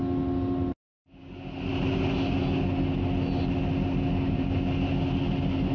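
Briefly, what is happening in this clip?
Steady machinery hum from a container ship, several low held tones over a noisy rumble.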